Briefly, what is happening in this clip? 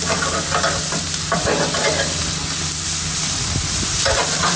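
Beef steaks sizzling on a hot barbecue grill grate, a steady hiss with occasional clicks of metal tongs as the steaks are turned.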